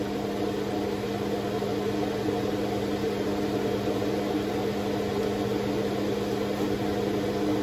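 Steady mechanical hum of a kitchen appliance motor: a low drone with several higher steady tones above it, over an even hiss.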